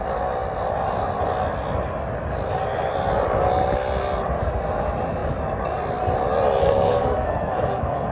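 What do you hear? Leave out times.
Several small motorcycle engines running as the bikes ride along the road, with wind rumbling on the microphone. The pitch rises and falls at times as the engines are revved.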